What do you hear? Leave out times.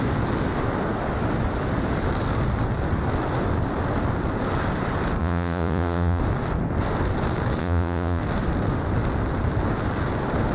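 Wind rushing over a bicycle helmet camera's microphone while riding, a loud, steady rumble and hiss.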